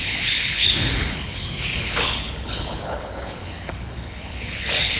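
Marker pen squeaking on a whiteboard as numbers are written: a string of short, high squeaks that come and go in irregular strokes, several near the start, a few in the middle and more near the end.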